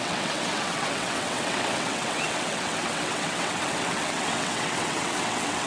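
Rifle Falls waterfall: a loud, steady rush of falling water with no break.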